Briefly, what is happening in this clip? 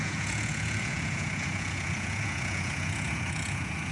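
Tractor diesel engine running steadily under load as it pulls a loaded trailer through a muddy paddy field, with a steady high whine over the low engine hum.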